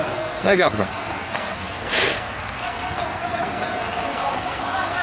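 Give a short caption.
Background sound of an amateur football match: distant players' voices.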